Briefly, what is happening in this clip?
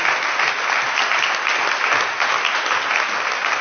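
Audience applause: many hands clapping at an even, sustained level.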